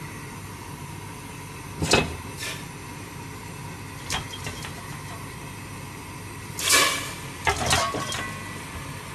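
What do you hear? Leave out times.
A few short knocks and clatters of kitchen pots and utensils.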